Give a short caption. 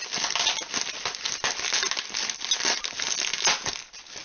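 Bubble wrap crinkling and crackling irregularly in the hands while tape is peeled off it to unwrap a parcel.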